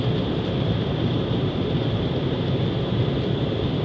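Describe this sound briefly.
Embraer E-Jet's twin GE CF34 turbofans at takeoff thrust, heard from inside the cabin during the takeoff roll: a loud, steady deep rumble with a high fan whine on top.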